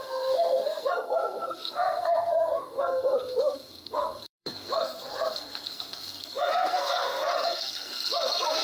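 Repeated wavering, pitched animal calls in several spells, with a short dropout about four seconds in. A steady high hiss joins in the last few seconds.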